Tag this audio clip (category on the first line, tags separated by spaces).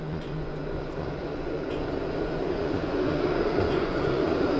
Sound effects > Vehicles
transportation tramway vehicle